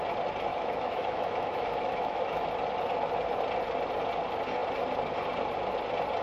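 Steady vehicle engine and road noise, heard from inside the vehicle.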